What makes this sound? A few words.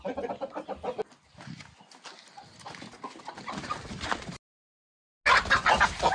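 chickens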